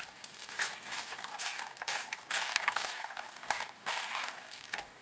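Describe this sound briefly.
A spatula tossing dressed croutons and tomato chunks in a large glass dish: irregular scraping, rustling and light clatter against the glass as the crusty bread tumbles.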